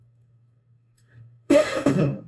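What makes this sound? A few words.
cough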